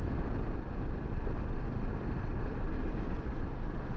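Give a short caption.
A Kawasaki Versys 650's parallel-twin engine running at a steady cruise, mixed with wind rushing over the camera's microphone and tyre noise on the road. The sound holds even, with no revving or gear changes.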